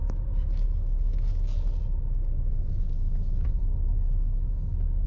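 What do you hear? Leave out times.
A car on the move: a loud, steady low rumble of road and wind noise.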